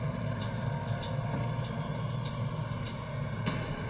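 A steady low droning hum with several faint, even tones above it and a few faint clicks.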